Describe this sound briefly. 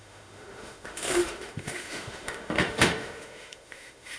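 Clicks and light metallic clatter of a bicycle's rear wheel being fitted into the frame, the chain and derailleur rattling against the rear cogs.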